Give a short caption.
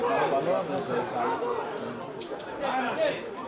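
Spectators chatting, several voices talking over one another without a break.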